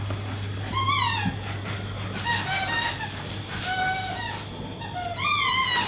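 High-pitched squeals from Staffordshire bull terriers at play among squeaky toys, coming in four short runs, most sliding down in pitch. A steady low hum runs underneath.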